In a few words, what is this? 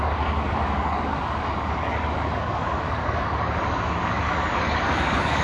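train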